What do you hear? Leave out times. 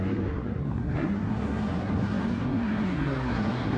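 Motocross dirt bike engine revving up and down over and over.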